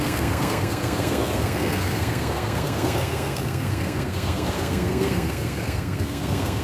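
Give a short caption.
Wind rumbling on the microphone over water lapping along a concrete river shore, with a faint steady low hum.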